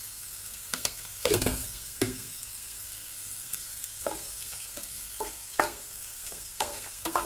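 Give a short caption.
Sliced onions sautéing in hot oil in a nonstick frying pan, stirred with a wooden spatula.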